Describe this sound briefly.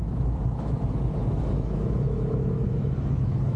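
Motorcycle engine running at low speed in a slow group ride, with a steady low engine note and surrounding traffic.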